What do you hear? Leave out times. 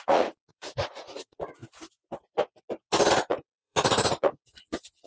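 Laminate floor planks being handled and pressed into place by hand: a scattered series of short clicks and knocks, with a few longer scraping sounds as the boards slide on the floor.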